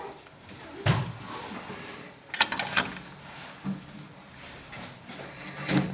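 Classroom bustle at the end of a lesson: about five knocks and thumps from furniture and belongings being moved, the loudest about half a second in.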